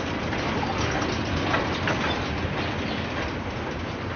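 Freight wagons rolling past on the rails, a steady rumble with irregular metallic rattling and clicking and a faint wheel squeal.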